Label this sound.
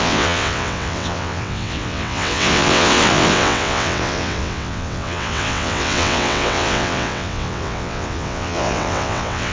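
lake waves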